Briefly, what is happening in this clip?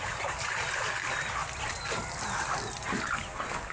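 Chickens clucking.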